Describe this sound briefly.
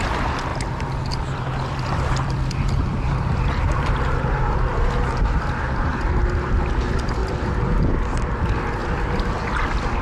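Wind buffeting the microphone over small waves lapping in the shallows.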